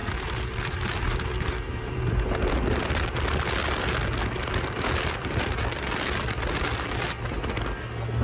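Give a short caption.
Performance boat under way at speed: a steady low engine drone with wind and water rushing past in uneven gusts.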